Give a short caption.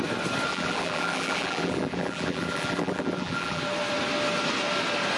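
Jet engines of an Airbus A320neo airliner at taxi power: a steady rushing noise with a steady high whine over it, heard through a window pane.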